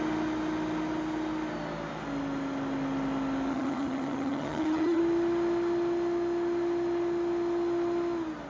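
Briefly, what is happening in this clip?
Hoover Turbopower 2 Autosense upright vacuum cleaner motor running up to speed and running steadily with a whine.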